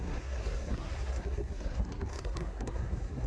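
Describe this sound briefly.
Wind buffeting the microphone of a camera riding along in a cyclocross race: a steady low rumble of rushing air, broken by frequent small rattles and knocks.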